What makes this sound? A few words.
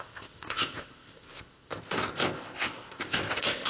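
power drill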